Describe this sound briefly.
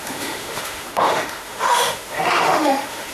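Large kitchen knife slicing through a roast of beef on a wooden cutting board: irregular scrapes and taps of the blade on the board.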